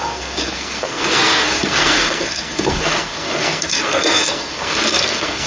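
Steel tweezers and a small silver wire scraping and tapping on a porous soldering brick as the wire is set in place, in short, faint, scratchy bursts with a few light clicks.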